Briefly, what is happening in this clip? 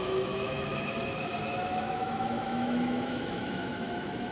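Electric suburban train pulling out of a station.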